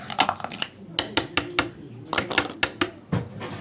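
A metal spoon knocking and scraping against a steel pot, in an irregular run of sharp clinks, a few a second.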